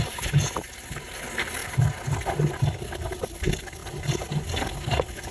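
Short, low snuffling grunts, repeated irregularly about twice a second, from a cat and a shih tzu nuzzling face to face, with faint clicks between.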